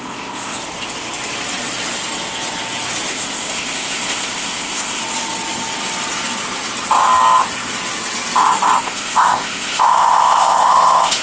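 American Flyer Silver Rocket toy Alco diesel train running on its track, its motors and wheels giving a steady whir that slowly grows louder as it comes nearer. About six and a half seconds in, the remote-controlled horn in the dummy A-unit sounds a series of short blasts, ending in one long blast of over a second.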